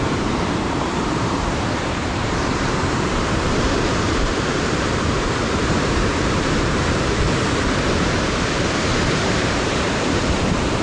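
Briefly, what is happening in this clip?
Steady rushing noise of ocean surf.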